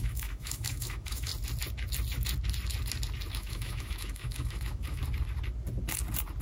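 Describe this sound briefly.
Guinea pigs biting and chewing celery stalks.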